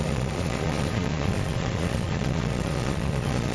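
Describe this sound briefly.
John Deere 9610 combine harvesting soybeans, heard from inside the cab: engine and threshing machinery running steadily under load, a constant low drone with a steady mid-pitched tone above it.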